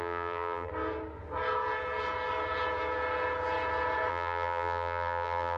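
Amtrak diesel locomotive's multi-tone horn sounding as the train approaches a station it runs through without stopping. A blast ends about half a second in, and after a short break a long steady blast of about five seconds cuts off near the end.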